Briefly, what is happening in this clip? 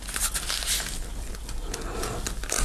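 Plastic clicks and rustling as the headband slider of an EKSA E1 wireless over-ear headset is adjusted by hand.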